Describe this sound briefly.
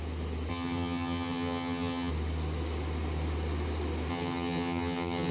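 Diesel generator sets in a passenger train's power car running with a steady low hum, mixed with the noise of the coaches rolling slowly along the track.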